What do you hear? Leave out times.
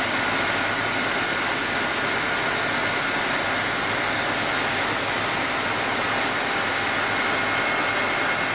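Horizontal boring mill's table feed drive running steadily with a whine, traversing the workpiece past a dial indicator.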